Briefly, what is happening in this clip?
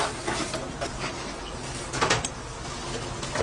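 Metal clanks and knocks of UFO burger press lids, stainless-steel domes being swung shut and clamped down over the buns, over a steady background hum.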